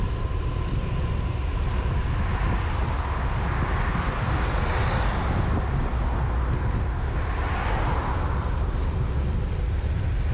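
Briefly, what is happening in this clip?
Steady wind rumble on the microphone of a camera moving along a road, with cars swishing past several times.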